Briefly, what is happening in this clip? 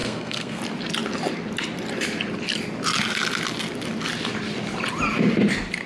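Close-up biting and chewing of golden fried fish.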